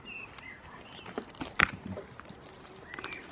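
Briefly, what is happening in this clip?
Goats bleating several times, in short wavering calls.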